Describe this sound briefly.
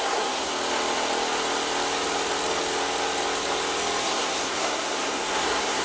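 Electric jigsaw (Mondial) sawing through a hardwood board.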